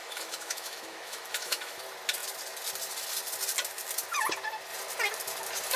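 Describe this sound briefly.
Knife tapping and clicking on a plastic cutting board as mushrooms are sliced, with irregular taps and rustles from handling packaging and a parchment paper box; a few short high squeaks come through now and then.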